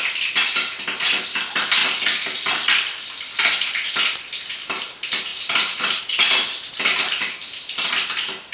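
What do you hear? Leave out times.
Popcorn popping in a pot on the stove: a dense, rapid patter of kernels bursting and hitting the pot and lid over a steady hiss.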